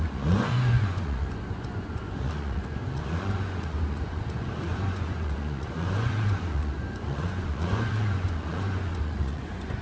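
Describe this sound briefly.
2005 Honda Accord's 2.4-litre four-cylinder engine running.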